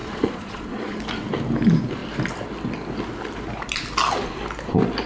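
Mouth sounds of people biting and chewing cheeseburgers and fries, quiet, with a few louder bites about three and a half and four and a half seconds in.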